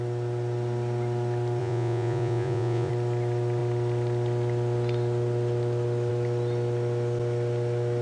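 Steady electrical hum of a substation's power transformers: a deep mains buzz with a ladder of higher overtones, dropping a little softer near the end.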